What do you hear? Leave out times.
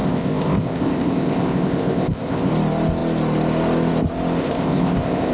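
Polaris RZR Trail S 1000 side-by-side's twin-cylinder engine running at a steady trail-cruising pace, its pitch rising and falling a little with the throttle.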